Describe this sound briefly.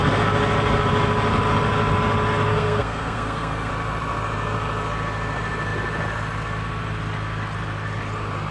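Kubota DC-70 combine harvester's diesel engine running steadily at idle.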